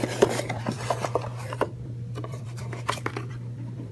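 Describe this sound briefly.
Cardboard shipping box being opened and handled.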